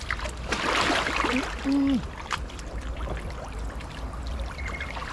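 Water splashing and sloshing as a person wades waist-deep through a pond, heaviest about half a second in, with trickling water between. A short voiced sound a little after one and a half seconds in.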